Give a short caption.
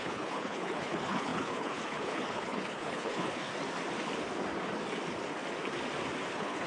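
Steady rushing of a fast mountain river running high with runoff, water churning over rocks in riffles.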